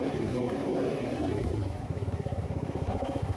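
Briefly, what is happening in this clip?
CFMOTO 300SR motorcycle's single-cylinder engine running under way.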